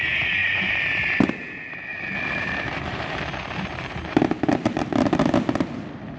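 Aerial fireworks finale: a long whistle sliding down in pitch, a sharp bang about a second in, then a dense run of rapid crackling cracks in the middle, over a low rumble of booms.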